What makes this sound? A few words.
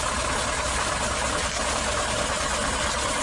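truck engine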